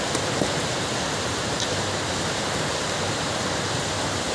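Steady rushing hiss like rain, with a few light clicks, the sharpest about half a second in.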